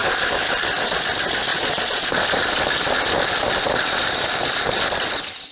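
Electric stand mixer motor whirring steadily while its dough hook kneads bread dough in a stainless steel bowl. From about two seconds in, the dough knocks and slaps irregularly against the bowl. Just before the end, the sound cuts off abruptly and a quieter steady hum follows.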